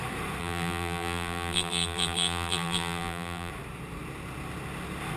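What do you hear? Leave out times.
TVS Apache RTR 180 single-cylinder motorcycle running steadily at road speed. Its horn is sounded in quick runs of short beeps.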